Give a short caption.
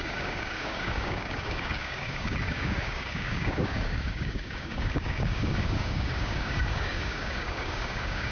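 Wind buffeting a GoPro's microphone during a fast downhill ski run, with a heavy rumble that rises and falls, over the hiss and scrape of the skis running on packed snow.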